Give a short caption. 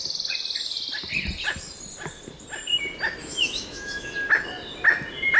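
Emerald toucanet calling.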